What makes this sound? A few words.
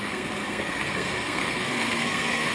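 rapids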